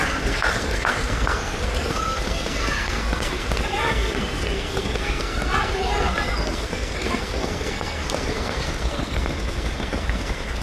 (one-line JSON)
{"title": "Eversten Holz, Oldenburg - kids marathon in the forest", "date": "2015-06-07 10:10:00", "description": "Brunnenlauf marathon, a flock of kids passing-by in the forest\n(Sony PCM D50, Primo EM172)", "latitude": "53.14", "longitude": "8.20", "altitude": "13", "timezone": "Europe/Berlin"}